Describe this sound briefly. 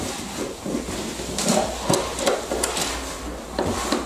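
A screwdriver undoing the faceplate screws of a double wall socket: irregular small scrapes and clicks of the blade turning in the screw heads.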